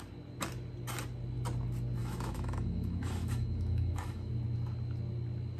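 Light clicks and crackles of a clear plastic clamshell food container as mini corn dogs are picked out of it, over a low steady hum that comes in about half a second in and fades near the end.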